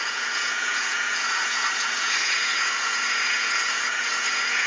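Wood lathe running at about 730 RPM while sandpaper is held against the spinning wooden handle blank, a steady hissing rub over the motor's hum.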